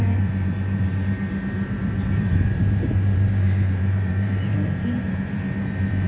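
A steady low machine hum with a faint, constant high whine above it, unchanging throughout.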